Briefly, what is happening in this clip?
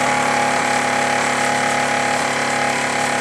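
Cheddar Puffin Mk1 model steam engine running steadily on live steam from its gas-fired boiler, a fast even beat over a steady hum.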